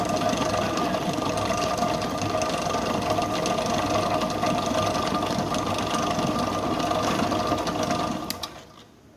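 Electric bakery mixer running with its hook turning through the mixture, a steady mechanical hum. It is switched off about eight and a half seconds in and runs down within about half a second, with a few clicks as it stops.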